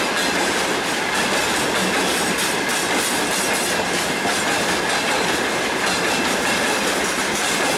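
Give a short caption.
A freight train of open-top gondola wagons rolling past, its wheels clattering over the rail joints, with a steady high-pitched squeal running through the rumble.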